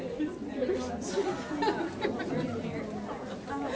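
Many people talking at once in a room: overlapping, indistinct conversation with no single voice standing out.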